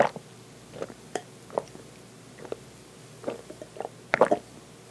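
Close-up swallowing gulps while drinking from a glass: a string of short, irregularly spaced swallows, the loudest at the start and again just before the end.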